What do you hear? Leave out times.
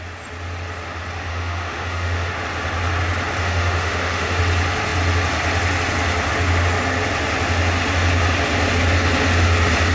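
EMD GP38-2 diesel freight locomotives running as the train moves slowly away.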